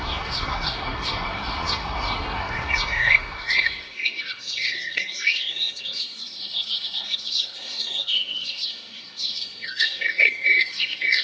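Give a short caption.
Woodland songbirds chirping and singing, many short calls and trills overlapping.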